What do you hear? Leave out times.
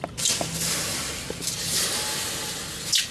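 Water sloshing and splashing in a stone trough as a hand rubs a quenched steel cleaver blade in it. A few small drips and clicks come first.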